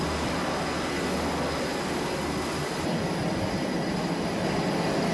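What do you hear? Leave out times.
Jet engine noise on an aircraft carrier's flight deck, a steady loud rush.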